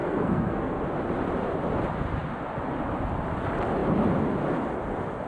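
Loud, steady rush of a river in flood running as whitewater rapids around a kayak.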